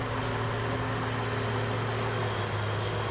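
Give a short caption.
A John Deere 700J crawler dozer's diesel engine runs steadily as the machine pushes dirt.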